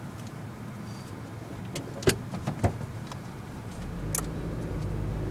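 Nissan NV200 van heard from inside the cabin, first standing with the engine running, then pulling away, its low rumble growing about three and a half seconds in. Several sharp clicks come in the middle.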